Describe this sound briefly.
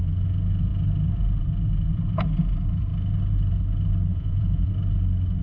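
Volkswagen Golf Mk2 driving off road.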